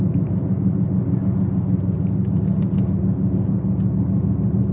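Steady low rumble of a moving car heard from inside its cabin: road and engine noise, with a few faint light ticks.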